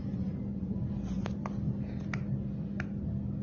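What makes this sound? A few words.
skin pinching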